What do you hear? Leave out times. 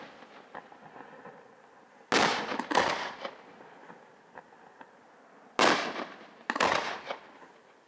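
Aerial firework shells bursting in a display.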